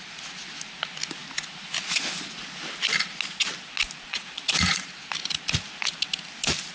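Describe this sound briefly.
Fixed-blade knife pulled from its plastic sheath with a few sharp scrapes.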